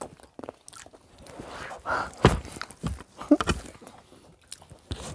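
Two people eating loose grapes straight off their plates with their mouths: chewing and biting with scattered clicks and knocks against the plates, and a thump about halfway through. Brief voice sounds come through in the middle.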